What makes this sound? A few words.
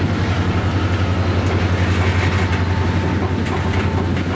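freight train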